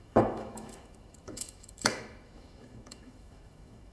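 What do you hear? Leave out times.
Four knocks of workpieces and tools being handled and set down on a workbench.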